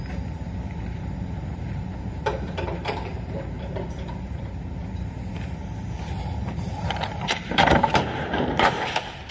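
Semi truck's diesel engine idling steadily, with a few sharp knocks about two and a half seconds in and a louder cluster of knocks and rattles around seven and a half to eight and a half seconds in.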